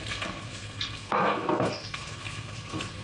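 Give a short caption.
A metal utensil clinking and scraping against a frying pan and a plate as pan-fried dumplings are lifted out onto the plate.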